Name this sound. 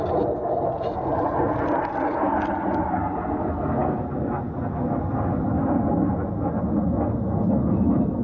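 aircraft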